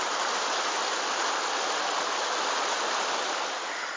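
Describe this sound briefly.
A shallow river running fast over a rocky riffle, a steady rush of water.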